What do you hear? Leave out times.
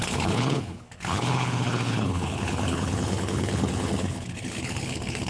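Loud V8 muscle-car engine sound.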